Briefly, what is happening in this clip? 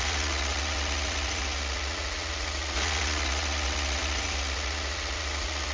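Steady engine-like running of the miniature rice mill's belt-driven drive.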